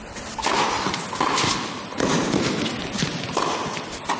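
Tennis ball being served and then rallied: a string of sharp knocks from racket strikes and bounces, starting about half a second in and coming every half second to a second, each with a little hall echo.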